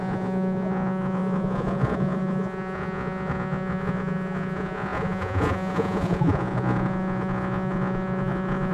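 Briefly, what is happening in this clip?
Honda Cub's single-cylinder four-stroke engine racing at high revs, heard onboard.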